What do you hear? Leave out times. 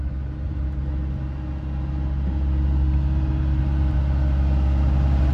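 Caterpillar skid steer's diesel engine running while it plows snow.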